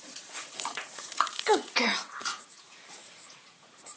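A few short animal whines falling in pitch, clustered around the middle, among snuffling and rustling close to the microphone.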